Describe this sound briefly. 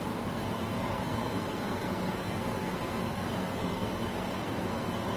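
Steady room noise: an even hum and hiss with a few faint steady tones, and no distinct clicks or handling sounds.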